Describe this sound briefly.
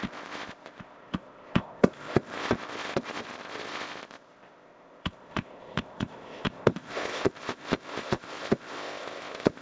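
Kimbolton Fireworks 'Sovereign' compound cake firing: rapid volleys of sharp bangs as its tubes launch shots and they burst, over a haze of crackling and hiss.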